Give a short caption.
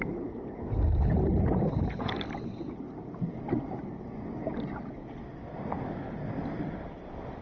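Underwater sound of a diver working against a boat hull.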